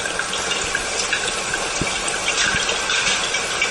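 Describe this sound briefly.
INAX AWU-507RAML urinal's flush water trickling and dripping down the ceramic bowl into the drain: a faint steady trickle with scattered small drips.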